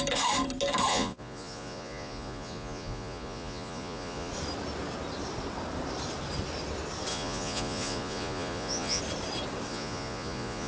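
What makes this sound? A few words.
file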